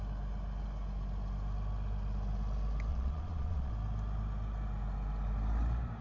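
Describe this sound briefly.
Caterpillar D6R XL bulldozer's diesel engine running steadily at low revs.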